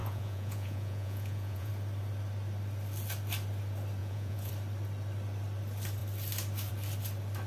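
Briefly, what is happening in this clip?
A steady low hum, with scattered faint clicks and light taps at irregular moments.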